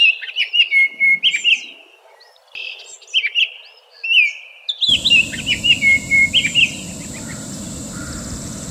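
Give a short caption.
Baltimore oriole singing short, clear whistled phrases.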